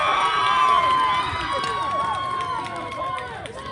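Several voices of players and spectators calling out and chattering over one another, with one long held shout running through most of it.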